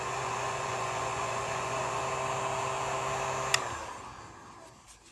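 Heat gun blowing steadily with a motor hum, switched off with a sharp click about three and a half seconds in, its fan then winding down with a falling tone.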